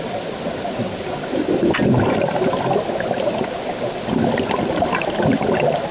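Scuba diver breathing through a regulator underwater: exhaled bubbles gurgling in bursts, then a high hiss of the regulator's inhale near the end. A single sharp click about one and a half seconds in.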